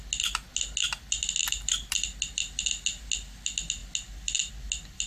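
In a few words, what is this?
radiation detector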